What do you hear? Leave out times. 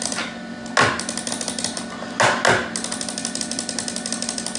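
Computer keyboard in use: irregular sharp key clicks with quieter rapid tapping in between, over a steady low hum.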